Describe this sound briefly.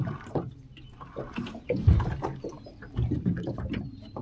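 Choppy lake water slapping and knocking against a small aluminum boat's hull in irregular splashes.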